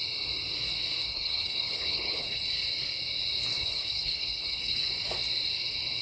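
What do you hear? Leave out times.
Steady chorus of night insects such as crickets, an unbroken high-pitched trilling in several pitches at once.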